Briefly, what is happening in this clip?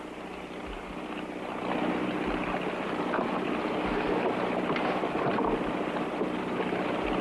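Motorboat under way, its engine running with a steady low hum under the rush of water along the hull.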